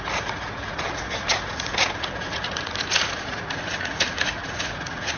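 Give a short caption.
Scissors snipping through a sheet of paper in short, irregular cuts, each snip a brief sharp click, over a steady low background hum.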